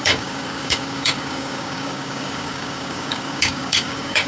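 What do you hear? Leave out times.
Hand hammer striking red-hot steel on a small steel anvil: about a dozen irregularly spaced, ringing metallic clanks.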